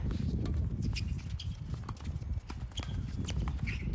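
Tennis balls struck by racquets in a doubles rally: a serve, then returns and volleys, heard as several sharp pops at irregular intervals. Under them runs a steady low rumble.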